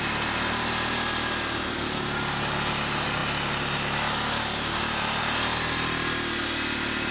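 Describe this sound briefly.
Polaris Sportsman 500 ATV's single-cylinder four-stroke engine running under way, its pitch rising and falling with the throttle.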